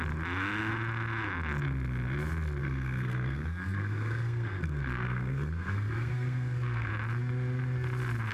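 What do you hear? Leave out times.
Snowmobile engine revving up and down over and over as the sled is ridden through deep powder, with a few stretches held at steady throttle. A steady hiss runs beneath the engine.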